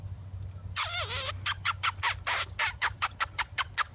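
A puppy whining: one wavering high cry about a second in, then a quick run of short high squeaks, about five a second.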